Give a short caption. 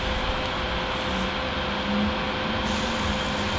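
Fume extractor fan running: a steady rushing noise with a constant hum.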